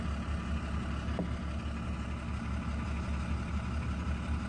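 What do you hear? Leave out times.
Steady low rumble of an idling engine.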